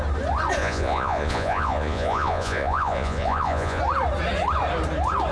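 Emergency vehicle siren on a fast wail, its pitch sweeping up and down nearly twice a second, over a steady low rumble.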